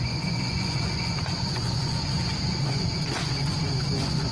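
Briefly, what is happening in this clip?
Steady high-pitched drone of insects, with a low steady hum underneath and a few faint clicks.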